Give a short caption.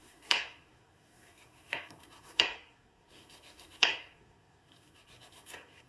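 Paring knife slicing fresh strawberries on a cutting board.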